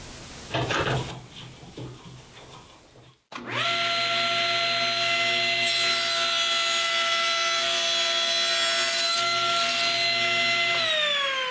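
A sharp knock about half a second in, then a table saw starting and running with a steady whine while its blade cuts through the end of a black walnut board, with a hiss of cutting in the middle. Near the end the saw is switched off and the whine falls away as the blade spins down.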